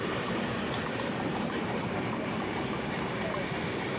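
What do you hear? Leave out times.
Hoofbeats of a show jumper cantering on sand arena footing over a steady background hum of the show ground.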